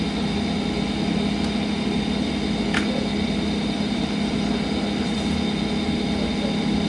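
Steady low mechanical hum of a motor-driven appliance running, with a constant low tone under it. A couple of faint clicks about two and a half seconds in and near the end come from plastic CD jewel cases being handled.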